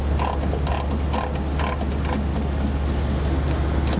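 Four-jaw chuck being tightened by hand around a punch, giving a run of light metallic clicks about two a second over a steady low hum.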